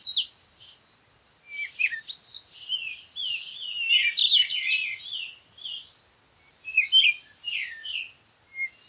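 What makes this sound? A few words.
bird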